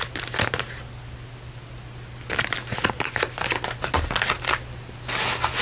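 Plastic lure packaging crinkling and crackling as it is handled and laid down on a counter, followed near the end by a plastic shopping bag rustling as a hand rummages inside it.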